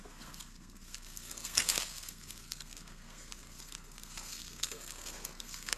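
Dry grass stalks rustling and crackling as a hand pushes in to pick a wild plant, with sharp crackles about one and a half seconds in and again near the end.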